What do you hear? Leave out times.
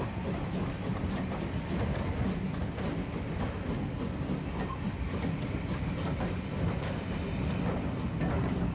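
Steam locomotive working a passenger train past.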